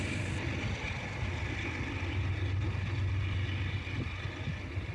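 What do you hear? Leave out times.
Amtrak passenger train rolling away along the track: a steady rumble of its wheels on the rails that fades as the rear car recedes into the distance.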